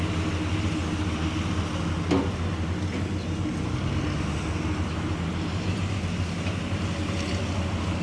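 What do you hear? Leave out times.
Heavy diesel engines of a Daewoo dump truck and a Komatsu crawler bulldozer running steadily while the truck tips soil from its raised bed.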